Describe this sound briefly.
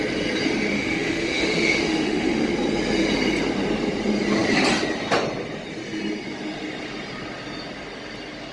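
Intermodal container freight train rolling past at close range: a steady rumble and clatter of wagon wheels on the rails, with high wheel squeal and two sharp knocks.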